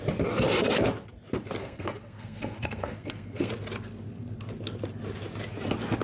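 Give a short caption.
Toy packaging being handled and opened: rustling, crinkling and small knocks.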